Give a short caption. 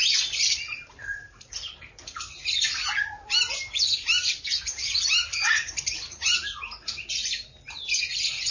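A flock of caged lovebirds and other small parrots chattering nonstop: many overlapping shrill chirps and squawks, some sliding quickly up or down in pitch.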